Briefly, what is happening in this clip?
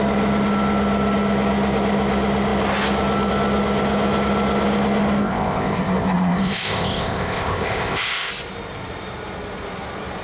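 Diesel locomotives rolling slowly past, engines running with a steady low drone and the hum of the moving units.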